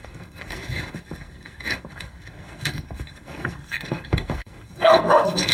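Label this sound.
dog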